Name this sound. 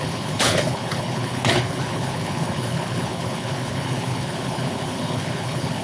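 cookware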